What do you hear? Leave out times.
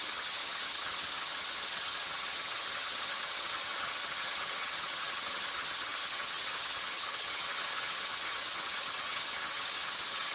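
Modern-brand angle grinder switched on.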